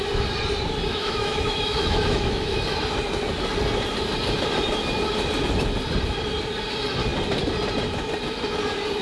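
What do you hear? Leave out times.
Norfolk Southern freight train passing: a steady rumble of cars rolling on the rails, with a sustained whine running throughout.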